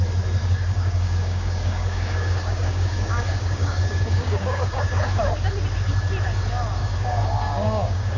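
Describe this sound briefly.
Street ambience.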